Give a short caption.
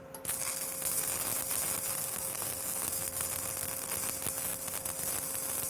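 Stick (shielded metal arc) welding with a 7018 electrode on the cap pass.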